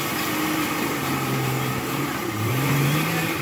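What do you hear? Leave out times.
Rock crawler's engine running under load while climbing a rock ledge.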